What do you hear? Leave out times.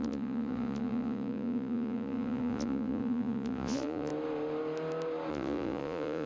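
Straight-piped Ferrari F430 V8 accelerating hard, its revs climbing and dropping through several quick upshifts.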